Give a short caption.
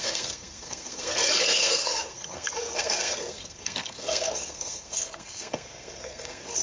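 Electric motor and gearbox of a radio-controlled scale rock crawler whining in stop-start bursts as it is driven up bare rock.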